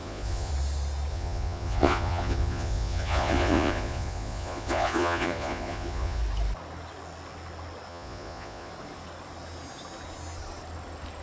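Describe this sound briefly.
A shallow stream trickling steadily, with occasional short splashes from wading through the water.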